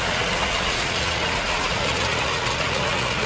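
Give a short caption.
Farm tractor engine running steadily while pulling a compact round baler through straw stubble.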